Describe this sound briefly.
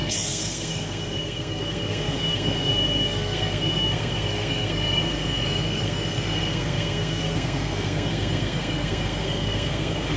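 Log truck's engine running steadily to drive its knuckleboom log loader's hydraulics, with a steady high whine over the engine drone.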